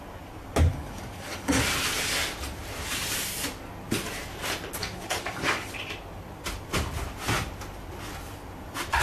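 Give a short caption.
Unpacking noises from a cardboard box and its foam packing: scattered rustles, scrapes and knocks.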